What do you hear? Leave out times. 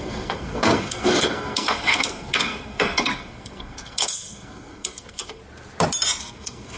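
Scattered sharp metallic clinks and taps as a factory exhaust tip and its clamp are slid onto and adjusted on the tailpipe of a Porsche 718 GT4's race exhaust.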